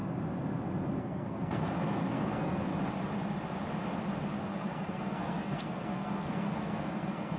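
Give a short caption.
Steady cabin noise of a Boeing 747-400 airliner at cruise altitude: a loud, even rush of engine and airflow noise, heavy in the low and middle range. Its tone changes abruptly a few times.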